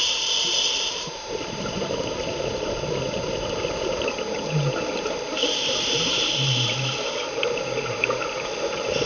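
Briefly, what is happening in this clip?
A scuba diver breathing through a regulator underwater.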